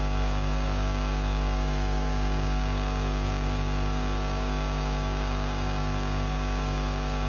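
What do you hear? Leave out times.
Steady electrical mains hum: a buzzing stack of fixed tones with no other sound.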